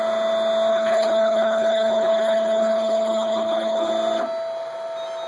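MakerBot Replicator 5th generation 3D printer running at the start of a print, its extruder heated to 227 °C: a steady whine of several tones that cuts off suddenly about four and a half seconds in, leaving a faint hum.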